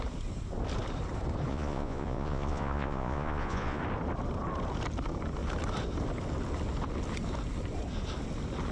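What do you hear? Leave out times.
Wind buffeting the rider's camera microphone, steady and loud, over a running enduro motorcycle.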